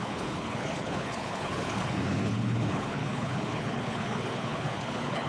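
Engine and road noise heard from inside a Jeep's cabin as it pulls onto the road and gathers speed. A louder low rumble swells and fades about two and a half seconds in.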